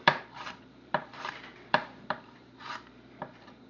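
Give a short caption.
Chef's knife julienning a green bell pepper on a wooden cutting board.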